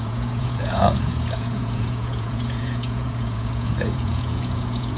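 Fluval FX5 canister filter running on an aquarium: a low, steady hum with water trickling and pouring.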